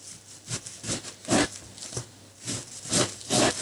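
Kitchen knife scoring through slabs of pork fatback and tapping the wooden cutting board, in faint, short strokes about every half second.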